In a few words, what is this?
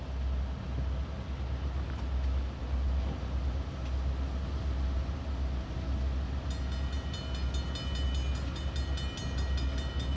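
diesel locomotive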